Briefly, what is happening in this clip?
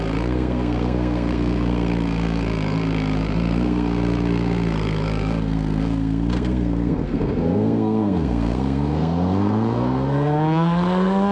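BMW M 1000 RR superbike's inline-four engine, heard onboard.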